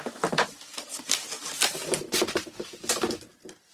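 Unpacking noise: a pair of tap shoes lifted out of a cardboard box and their wrapping, a string of irregular rustles, crinkles and small knocks.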